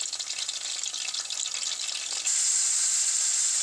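Beef pieces and beef fat frying in ghee in a steel karahi: a sizzling hiss with fine crackling. About two and a half seconds in, the sizzle jumps suddenly louder and steadier.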